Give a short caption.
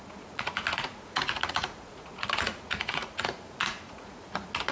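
Typing on an ikbc C87 mechanical keyboard with unlubed brown tactile switches and PBT keycaps: dense runs of key clacks in bursts, broken by brief pauses.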